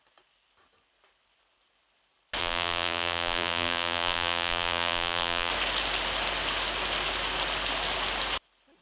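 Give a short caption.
Chicken pieces and onion frying in a pan.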